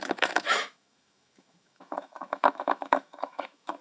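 Light clicks and taps of small plastic toy figures being moved and set down on a wooden tabletop: a short cluster at the start, then a run of quick taps from about two seconds in.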